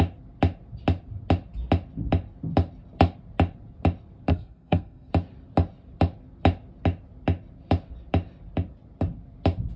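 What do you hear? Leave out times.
Wooden drumsticks tapping a rubber practice pad.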